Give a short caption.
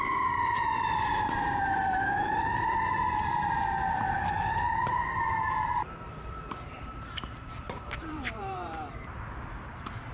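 A siren wails.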